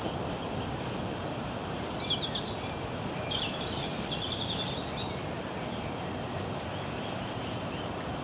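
Steady outdoor background noise with small birds chirping, a run of quick high chirps from about two to five seconds in and a few more later.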